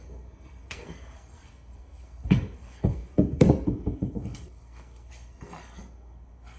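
Pair of hex dumbbells set down on a concrete floor: a string of heavy thuds and knocks over about two seconds, with smaller clunks trailing off as the weights settle.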